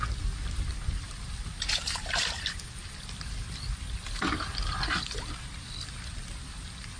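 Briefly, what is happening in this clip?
Water sloshing and splashing.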